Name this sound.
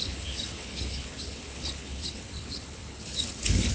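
bird wings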